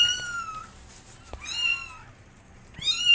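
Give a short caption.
Newborn kittens meowing over and over: short, high calls that rise and fall in pitch, several kittens calling at once in places.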